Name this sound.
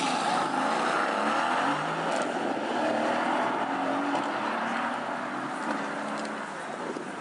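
sports car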